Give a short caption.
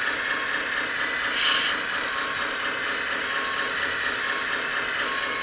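Metal 1/14 scale RC hydraulic wheel loader running: its electric hydraulic pump whines steadily as the hydraulic steering is worked, over the loader's simulated diesel engine sound from its sound module.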